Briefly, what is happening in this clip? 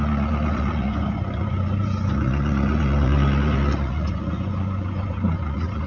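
Vehicle engine running, heard from inside the cab.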